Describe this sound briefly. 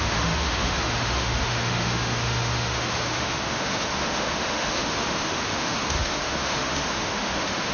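Heavy monsoon rain falling steadily as a dense, even hiss.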